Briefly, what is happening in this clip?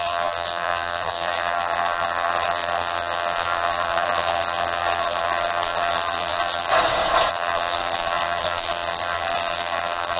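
Steady hiss of a gas flame heating a pot of scrap lead until it melts.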